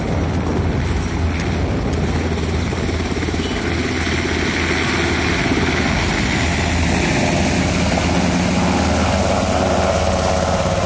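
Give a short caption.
Military helicopters flying low close by.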